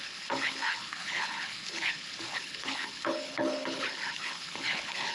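Garlic and onion sizzling in a non-stick frying pan on a camp gas stove, with a spatula stirring and scraping against the pan in irregular clicks.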